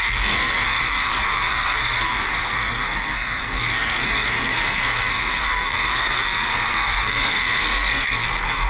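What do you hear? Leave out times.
Steady rush of air past a paraglider in flight, heard as wind noise on the camera's microphone, with a few short knocks.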